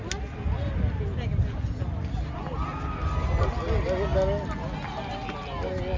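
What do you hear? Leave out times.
Distant voices and calls from softball players and spectators, over a low steady rumble.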